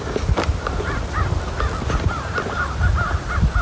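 A bird calling faintly in a quick run of short, arched notes, about four a second, starting about a second in.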